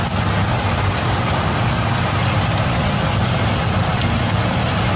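Battered potato slices deep-frying in hot oil in a frying pan: a steady sizzle and bubbling, with a steady low hum underneath.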